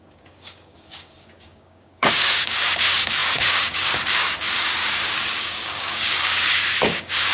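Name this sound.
mop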